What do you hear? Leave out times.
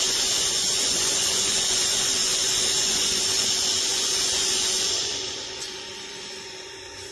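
Steel grating welding machine running: a steady machine hum with a steady tone.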